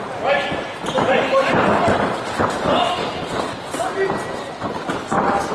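On-court sound of a basketball game: a ball bouncing on the court a few times, with faint voices of players calling out.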